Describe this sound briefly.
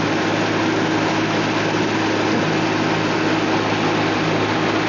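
Outboard motor of a small fishing boat running steadily under way, with a constant low hum over a rush of wind and water.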